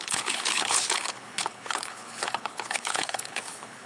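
Camera handling noise: a rapid, irregular run of clicks and rustles for about three and a half seconds while the camera is swung around and passed along, then it settles.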